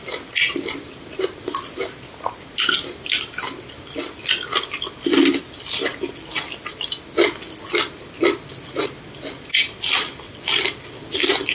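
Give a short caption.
Person chewing mouthfuls of sweet corn kernels.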